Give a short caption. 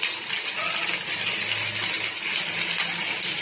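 Chopped onions frying in oil in a kadai: a steady sizzle, with a few sharp taps and scrapes of a steel spatula against the pan.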